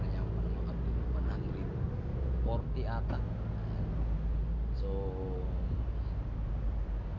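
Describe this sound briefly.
Motorcycle engine idling with a steady low rumble, amid street traffic noise.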